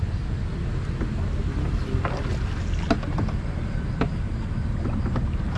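A small rowboat on the water: a steady low rumble with a few sharp knocks scattered through it.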